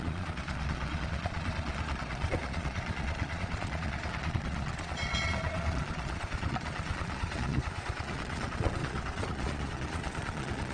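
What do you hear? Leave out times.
Hand tractor's single-cylinder diesel engine running steadily under load, pulling a plough through wet paddy mud.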